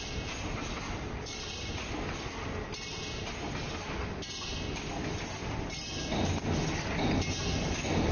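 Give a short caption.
Mechanical wire-mesh fence welding machine running, with repeated metallic clanking and clinking from its welding head and wire feed.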